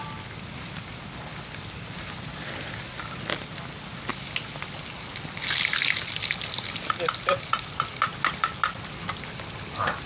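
Metal tongs stirring and clinking against a small metal food tin, with a quick run of about eight ringing taps a little past the middle, over a steady hiss that swells briefly before the taps.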